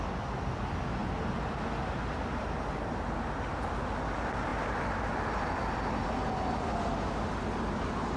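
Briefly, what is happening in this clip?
Steady road-traffic noise over a low steady rumble.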